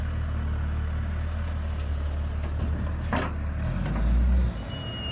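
A wheel loader's diesel engine running with a steady low rumble. A sharp clank comes a little over halfway through, and the engine swells briefly near the end, followed by a short high squeal.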